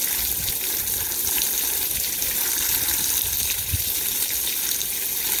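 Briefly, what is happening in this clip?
Steady stream of water from a garden hose splashing onto wet soil and a puddle.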